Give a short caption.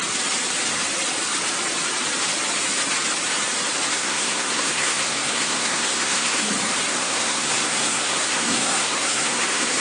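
Steam-hauled passenger train pulling away along the line: a steady hiss.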